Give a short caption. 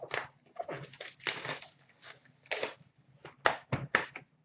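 Plastic wrapping and cardboard of a hockey card box and its foil packs being torn open and crinkled by hand: irregular crackling and rustling.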